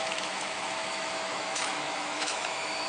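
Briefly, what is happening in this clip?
Hart vacuum cleaner running with a steady whine while sucking up confetti, coins and small bits of wood from carpet. The debris crunches and clicks in scattered bursts as it is drawn through the head into the clear dust bin.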